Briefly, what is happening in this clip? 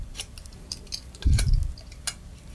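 Metal binder clips clicking and tapping as they are unclipped from a glass-and-film exposure sandwich and set down, a string of light sharp clicks.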